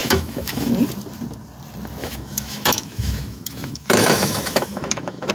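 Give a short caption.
Scattered clicks and knocks of hands and tools working among the hoses and wiring of a car's engine bay.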